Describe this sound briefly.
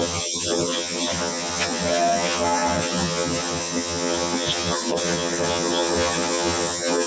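Footsteps swishing through tall dry grass along a hiking path.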